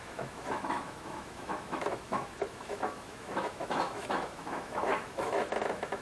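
Hands unwrapping cloth harness tape from the third brake light's wiring to expose the wires: irregular rustling and scratching.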